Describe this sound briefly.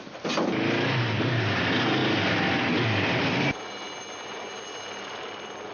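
Choppy, rapidly cut film soundtrack: a few sharp knocks.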